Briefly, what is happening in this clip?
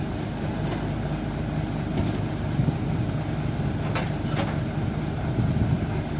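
Heavy diesel engine running steadily as a Komatsu PC200 excavator crawls up onto a truck's loading deck.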